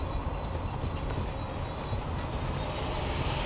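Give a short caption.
Steady rumble of a mobility scooter running along a snow-covered footpath, with road traffic passing close by.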